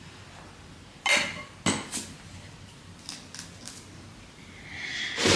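Metal lid of a Bath & Body Works three-wick glass candle jar being put back on: a sharp click about a second in, then a second click and a few lighter taps as it is handled. Near the end, a louder burst of handling noise.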